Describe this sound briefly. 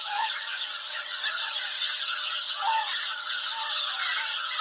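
A flock of greater white-fronted geese calling, with many short honking calls overlapping.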